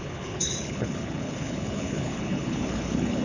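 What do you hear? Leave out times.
Honda City's four-cylinder engine idling steadily.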